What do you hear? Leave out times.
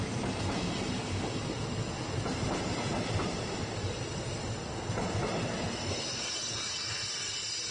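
DB Regio double-deck trains in a station.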